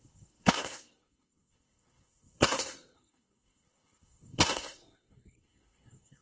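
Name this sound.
rifle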